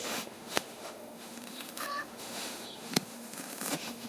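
Hands working in grass, with light rustling and a few sharp clicks, and one short high squeak about two seconds in.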